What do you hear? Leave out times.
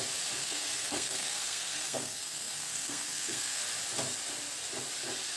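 Chopped cauliflower stems and leaves sizzling in hot mustard oil in a metal kadhai, stirred with a wooden spatula that scrapes through the vegetables in irregular strokes.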